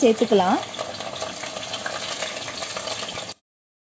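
Chopped shallots sizzling steadily in hot oil in a clay pot as they are stirred with a wooden spatula. The sound cuts off suddenly near the end.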